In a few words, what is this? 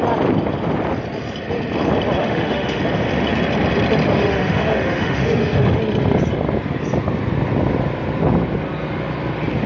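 motorcycle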